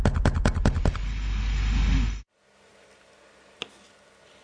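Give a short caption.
Woofer with a perished, split foam surround being driven by a deep bass signal.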